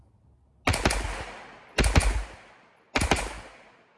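Home-built 9mm AR9 pistol firing semi-automatic: three quick strings of shots about a second apart, each string two or three rounds close together, each followed by a fading echo.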